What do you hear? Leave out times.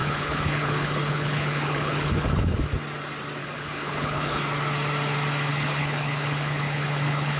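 Cast-iron World Dryer RA5-Q push-button hand dryer running: a steady motor hum under the rush of hot air from the nozzle.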